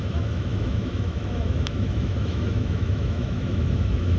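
Passenger train in motion, heard from inside the carriage: a steady low rumble of wheels on rails, with one sharp click about two seconds in.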